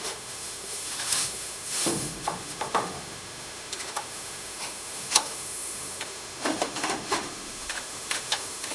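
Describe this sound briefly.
Steel baling wire being handled and threaded through a square baler's wire guides: scattered metal clicks, scrapes and short squeaks as the wire is drawn and moved against the metal.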